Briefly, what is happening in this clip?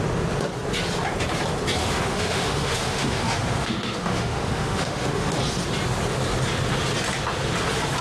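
Metal ladle clinking and scraping against a steel wok while rice noodles are stirred and cooked in sauce for pad thai, over a steady background roar of kitchen noise.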